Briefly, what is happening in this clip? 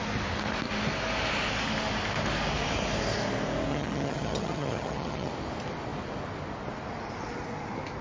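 Street traffic noise.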